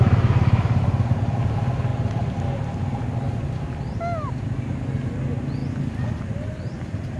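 A steady low rumble, with a few faint, short falling squeaks about four seconds in and weak wavering calls after them, from young macaques.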